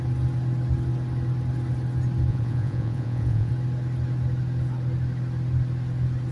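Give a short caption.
Boeing 787 jet engines at takeoff power, heard inside the cabin during liftoff and the first climb.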